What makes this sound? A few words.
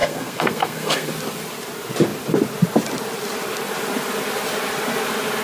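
honeybees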